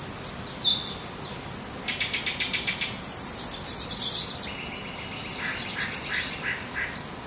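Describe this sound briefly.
Songbirds singing.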